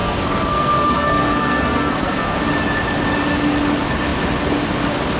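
Water rushing steadily over a low stone weir in a fast, shallow river: a dense, even rush with no breaks.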